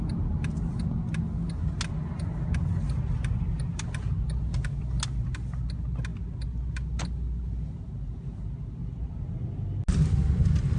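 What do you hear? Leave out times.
Steady low road rumble of a moving car heard from inside the cabin.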